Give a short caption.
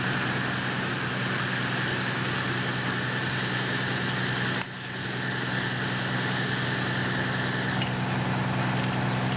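Fire truck's diesel engine idling steadily, a constant low hum with an even rumble.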